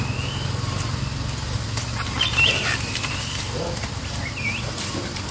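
A small engine running steadily at a low pitch, with a few short bird chirps over it.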